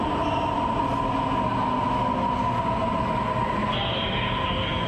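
Subway train pulling into the station and slowing, with a steady electric whine over the running noise of the cars. A higher squeal joins about four seconds in as it nears its stop.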